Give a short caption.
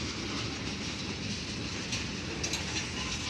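Norfolk Southern mixed freight train's cars rolling past steadily, steel wheels running over the rails.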